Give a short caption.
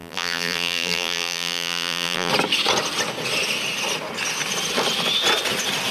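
RC monster trucks racing over dirt: high motor and gear whine that rises as they accelerate, with tyres scrabbling on the dirt and a few sharp knocks from landings and impacts.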